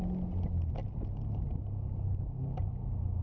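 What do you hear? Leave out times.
Subaru WRX STI's turbocharged flat-four engine heard from inside the cabin, driven hard.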